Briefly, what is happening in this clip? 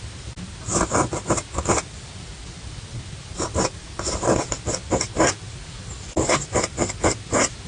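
A pointed steel dip-pen nib scratching across paper in quick strokes and clusters with short pauses, as cursive calligraphy letters are written.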